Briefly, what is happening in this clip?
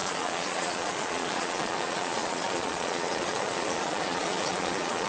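Turtle aquarium's filter running: a steady, rain-like splashing and trickling of water, with bubbles streaming through the tank.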